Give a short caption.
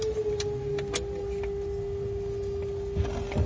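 Plastic distributor cap of a Daewoo Nexia being handled and seated on the distributor: light clicks and knocks.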